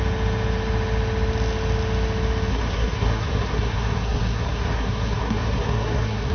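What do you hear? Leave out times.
Komatsu PC490HRD-10 high reach demolition excavator's diesel engine idling steadily.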